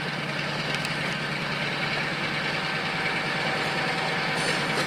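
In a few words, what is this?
diesel locomotive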